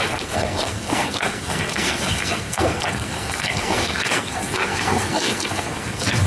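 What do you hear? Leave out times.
Bernese Mountain Dog mother licking and nuzzling her newborn puppies: a run of short wet licking clicks and smacks, with the puppies' small grunts and squeaks among them.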